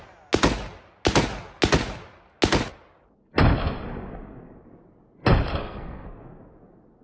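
Gunshots fired one after another: about six quick shots roughly two-thirds of a second apart, then two more a couple of seconds apart, each echoing away slowly.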